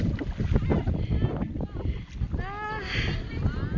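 Shallow sea water splashing and sloshing around wading legs, with a steady rumble of wind on the microphone. A high-pitched voice calls out twice in the second half.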